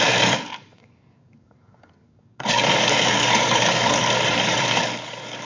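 Food processor with an S-blade grinding raw almonds and dried coconut. It runs, stops about half a second in, and starts again about two seconds later. It is quieter for the last second.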